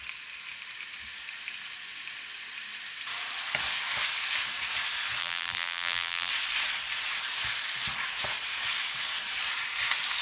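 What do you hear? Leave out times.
Minced beef sizzling as it browns in a hot non-stick wok.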